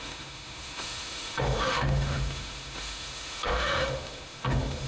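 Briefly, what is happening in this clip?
Food sizzling on a Blackstone flat-top griddle.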